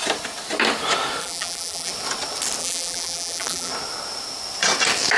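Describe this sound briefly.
Light clicks and knocks of a 3D-printed PETG enclosure column being set in place against a 3D printer's frame.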